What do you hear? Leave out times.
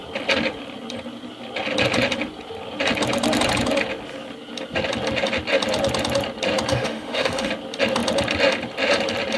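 Longarm quilting machine stitching, its needle running in a fast, steady rhythm, easing off briefly several times as it is guided along a ruler.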